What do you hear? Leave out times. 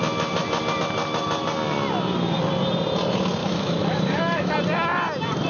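Many small motorcycles running at low speed in a crowded procession, amid people shouting and cheering.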